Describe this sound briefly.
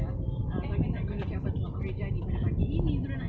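Steady low road and engine rumble heard inside a moving car's cabin, with indistinct voices talking over it.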